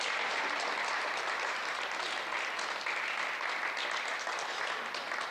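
A group of people applauding in a gymnasium, the clapping strongest at the start and easing off slightly.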